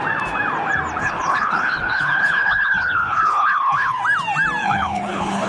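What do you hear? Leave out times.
Police car sirens, more than one at once.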